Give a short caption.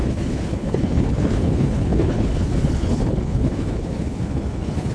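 Wind buffeting the microphone aboard a motor cruiser under way, over a steady low rumble of its engine and the rush of water along the hull.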